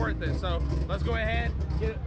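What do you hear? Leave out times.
An engine running steadily at idle nearby.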